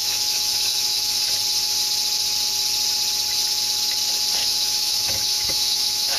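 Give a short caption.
A kitchen knife slicing a Japanese whiting into fillets on a cutting board.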